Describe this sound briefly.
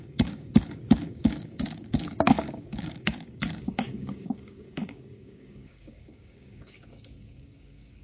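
Stone pestle pounding shallots and garlic in a black stone mortar.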